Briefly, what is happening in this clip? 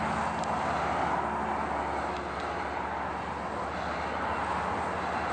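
Steady motor-vehicle noise from a pickup truck running close by.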